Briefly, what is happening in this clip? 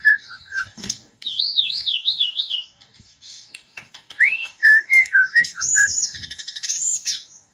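Tledekan pring songbird singing loud phrases of whistled up-and-down notes, sharp chirps and fast rolling trills, with short pauses between phrases.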